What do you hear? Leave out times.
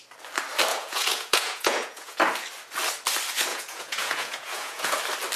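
White foam packing blocks and a plastic sheet being pulled and handled out of a cardboard box, giving a continuous run of short scrapes, rubs and crinkles.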